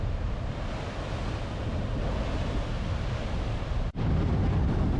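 Heavy ocean surf crashing and churning against rock cliffs in a narrow inlet, a steady loud rush of water with wind buffeting the microphone. About four seconds in, the sound cuts out for an instant and comes back louder and deeper.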